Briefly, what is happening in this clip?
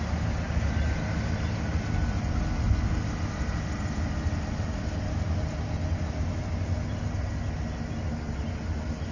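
Chevrolet Silverado 1500 V8 engine idling steadily, heard with the hood open, with a thin high whine over the idle.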